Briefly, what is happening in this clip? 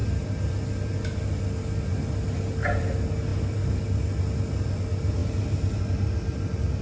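Steady low rumble with a faint steady hum throughout, the loudest sound.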